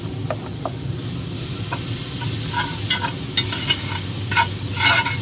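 Diced onions and garlic sizzling in hot beef and bacon fat in a cast iron Dutch oven, with a steady hiss. In the second half a spoon scrapes and clinks against the pot as they are stirred.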